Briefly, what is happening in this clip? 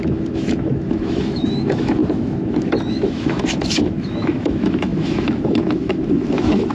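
Small fishing boat under way: a steady motor hum, with frequent irregular knocks and clacks from the hull and gear.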